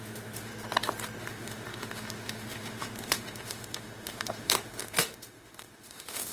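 A small cardboard toy box being worked open, then a clear plastic packet crinkling in the hands: irregular crackles and clicks, the sharpest two about four and a half seconds in.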